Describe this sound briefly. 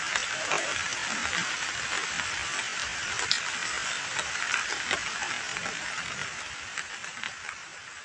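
Heavy rain falling onto muddy floodwater: a dense, steady patter of drops hitting the water surface.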